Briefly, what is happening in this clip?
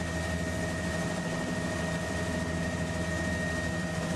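Helicopter engine and rotor heard from inside the cockpit, running steadily with a constant whine over a low throb as it moves low along the runway and climbs away.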